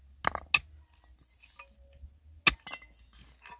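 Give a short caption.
Pickaxe striking stony ground while a pit is dug.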